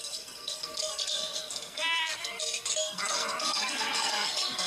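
Sheep bleating, with the clanking and ringing of bells worn by the flock. The bells ring throughout, and bleats come in from about two seconds in.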